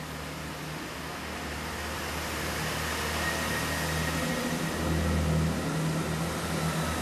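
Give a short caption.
Class 166 Turbo diesel multiple unit's turbocharged diesel engines running under power as the train pulls away past the platform.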